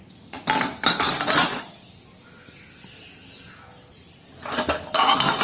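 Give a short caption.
Glass cups and a glass jar clinking against a stainless steel bowl and each other, with water sloshing, as they are dipped and moved around in a water-and-vinegar soak to clean them.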